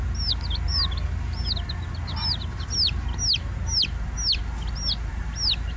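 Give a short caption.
Baby chicks peeping.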